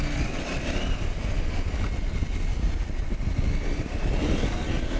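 Husqvarna Norden 901's 889 cc parallel-twin engine running while the bike is ridden, under heavy wind buffeting on the rider's microphone; the engine note rises briefly near the end.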